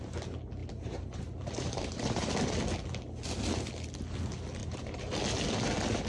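Plastic packaging crinkling and rustling as it is handled, in irregular crackles that grow heavier in the second half.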